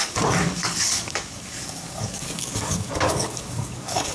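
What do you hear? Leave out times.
A small metal spoon scraping and digging through a dry, crumbly ground hazelnut-and-apple mixture in a plastic bowl.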